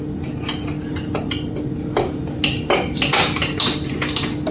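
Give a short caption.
Scattered small clicks and clinks of hand work on a new distributor cap and a screwdriver as the cap is seated on the distributor.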